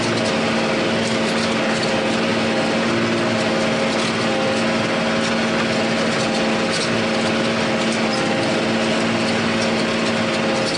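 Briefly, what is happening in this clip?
John Deere 8100 tractor's six-cylinder diesel engine running steadily under load while pulling a disk ripper through the soil, heard from the cab.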